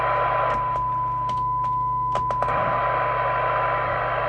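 Midland 77-095 CB radio's loudspeaker with the squelch open on a very weak signal-generator test signal at its threshold, about 0.25 microvolt: a steady test tone over a hiss of receiver noise that starts suddenly. A few faint clicks sound over it.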